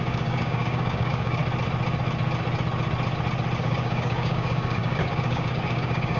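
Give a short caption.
Diesel engine of a Scania L94UB city bus, a 9-litre five-cylinder, idling steadily as heard from inside the passenger cabin.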